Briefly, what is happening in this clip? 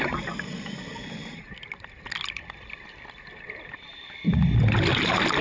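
Scuba diver's regulator heard underwater.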